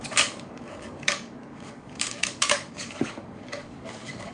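Rolled paper poster being worked out of a cardboard poster tube: a run of short, crisp paper scrapes and rustles, the strongest about a second in and again between two and three seconds in.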